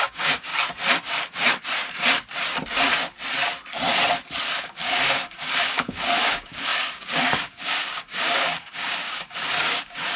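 Bow saw cutting through the crumbly, partly rotten end of an old log, in a fast, even rhythm of push-and-pull strokes, about three a second.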